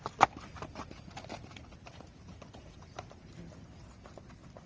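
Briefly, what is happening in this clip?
Horses' hooves on a sand arena.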